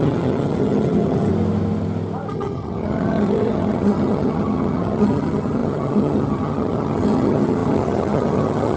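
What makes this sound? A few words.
truck engine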